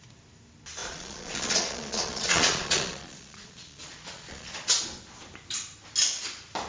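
A rushing noise swells for about two seconds and fades. Then comes a run of sharp clicks, about one every half second near the end, as lift call buttons are pressed.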